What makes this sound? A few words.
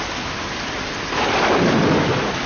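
noise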